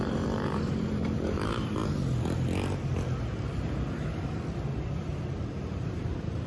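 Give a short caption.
Steady road traffic, cars and motorcycles going by.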